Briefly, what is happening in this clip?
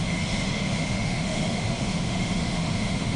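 F-16 jet engine running at taxi idle: a steady high whine over a low rumble.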